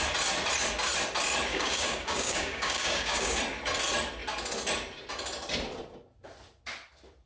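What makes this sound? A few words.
hose reel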